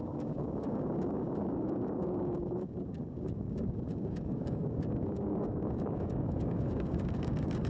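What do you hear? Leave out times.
Rushing noise with a dense, rapid clatter of fine clicks from a weather balloon payload's onboard camera microphone, as air buffets and rattles the payload in flight.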